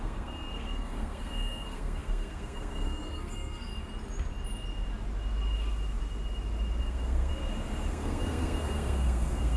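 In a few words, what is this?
train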